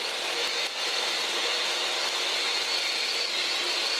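NRD cold pyro spark fountain spraying sparks with a steady, even hiss.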